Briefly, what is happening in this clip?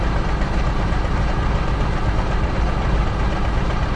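SU46 diesel locomotive's engine running steadily at low power with a heavy low rumble as the locomotive approaches slowly.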